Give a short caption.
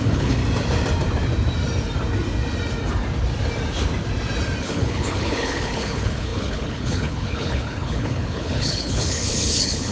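Canadian National double-stack container train rolling past close by: a steady low rumble of well-car wheels on the rails.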